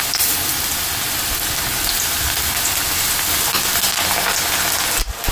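Onion pakoda batter deep-frying in hot oil: a steady sizzling hiss with scattered crackles and pops as handfuls of the onion mix are dropped in. The sound cuts out for a moment near the end.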